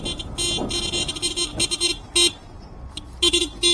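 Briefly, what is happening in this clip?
Vehicle horn beeping in a run of short blasts, about a dozen in all.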